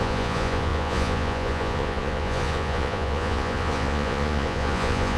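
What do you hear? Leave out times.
Drilling rig's engines running steadily, a continuous deep mechanical drone with a constant pitch.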